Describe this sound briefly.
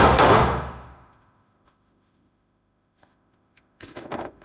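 Three 9mm pistol shots from a Glock 19X: one.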